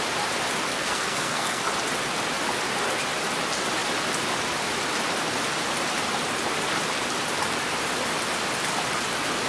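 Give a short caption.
Heavy rain falling steadily, a dense even hiss.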